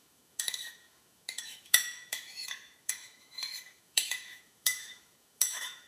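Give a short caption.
Small stainless-steel cups and a spoon clinking and scraping against a glass mixing bowl as sauces are tipped in: a long run of light clinks, some with a short ring.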